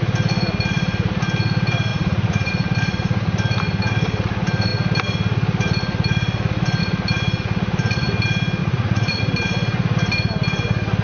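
Level crossing warning bell ringing continuously with a fast, even hammering, the crossing's warning in progress.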